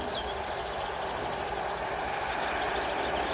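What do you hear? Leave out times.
Steady outdoor background noise with a faint constant hum, and small birds chirping on and off above it.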